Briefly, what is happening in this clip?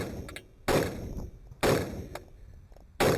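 Shots from a scoped rifle fired at a deliberate pace.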